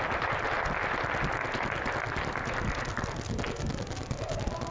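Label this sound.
audience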